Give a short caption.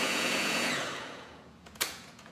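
Countertop blender running, pureeing peeled boiled potatoes.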